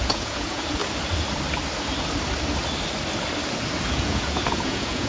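Steady rush of a mountain stream, with a couple of faint clicks of utensils against a steel bowl.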